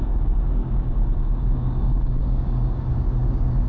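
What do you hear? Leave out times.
Steady, loud low rumble of road vehicle noise with a constant low hum, unbroken throughout.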